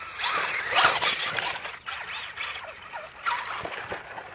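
RC car driving over muddy ground, its motor whining up and down in short, uneven revs, coming close near the end.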